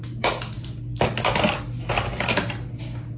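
Scratchy rustling and small clicks from a makeup brush and powder compact being worked and handled, in a few short bursts with a sharper click near the end.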